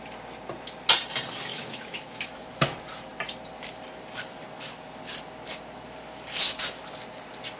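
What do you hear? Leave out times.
Kitchen knife cutting and scraping through an opened conger eel on a wooden cutting board, with scattered knocks of the blade and wet handling sounds.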